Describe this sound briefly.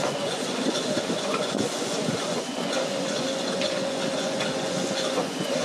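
Remu EP3150 screening bucket turning on an excavator, with soil and stones rattling through its screen as it sifts material down to 25 mm, over the excavator's running engine.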